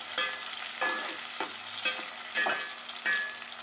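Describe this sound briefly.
Sliced onions sizzling in hot ghee in a steel pot, being fried to light brown.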